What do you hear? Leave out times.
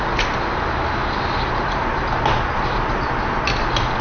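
Scattered sharp clicks and taps from computer input at a desk, mouse and keyboard, over a steady low hiss. The clicks are irregular.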